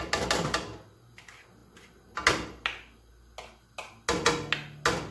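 A spoon knocking and scraping against a nonstick frying pan as rice is stirred in water: a loose series of clicks and short knocks with quiet gaps between them.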